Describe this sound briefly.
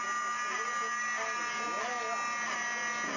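Apartment building fire alarm sounding continuously as a steady, unbroken buzzing tone, set off by smoke from a pot of ramen left cooking on the stove.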